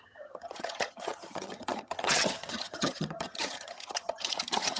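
A cardboard box of Donruss Elite football cards being opened and its foil-wrapped card packs pulled out, crinkling and rustling in irregular bursts, loudest about two seconds in.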